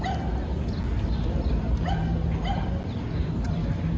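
A dog yipping in short, high calls, about five times, over steady street background noise.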